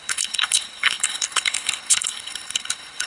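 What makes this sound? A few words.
desoldering iron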